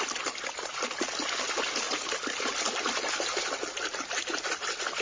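A hand scrubbing a mud-caked plastic toy in a basin of muddy, foamy water: continuous sloshing and splashing, full of small irregular splashes.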